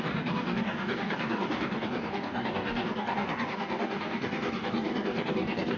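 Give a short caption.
Steam locomotive working hard up a steep gradient at the head of a passenger train, its exhaust beating heavily and steadily as it approaches and passes.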